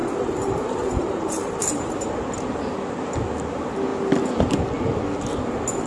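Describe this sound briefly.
Handling of a phone held close to the microphone: scattered taps and clicks.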